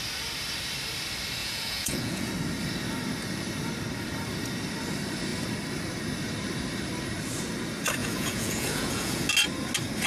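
Portable gas canister camping stove: gas hissing from the burner, a sharp click about one and a half seconds in as it lights, then the steady low rush of the burning flame. A run of sharp clicks comes in the last few seconds.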